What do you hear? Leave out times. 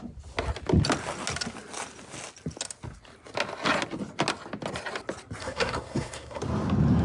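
Handling noises inside a car: a string of irregular knocks, clicks and thunks as cables and seat trim are moved about.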